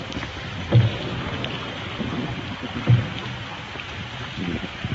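Small boat being paddled through water: a low knock or splash from a paddle stroke about every two seconds, over faint water sounds.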